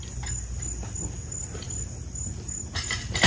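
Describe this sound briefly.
Insects chirring steadily at a high pitch, with scattered knocks and rustles from someone moving around and handling things.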